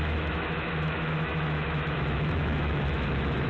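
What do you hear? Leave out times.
Micro quadcopter's electric motors and propellers buzzing, heard close up through the onboard camera. The pitch keeps rising and falling as the quad manoeuvres.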